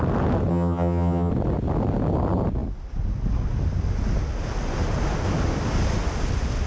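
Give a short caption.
Sea waves breaking and washing over shoreline rocks, heavy wind buffeting the microphone. Surges of surf come several times.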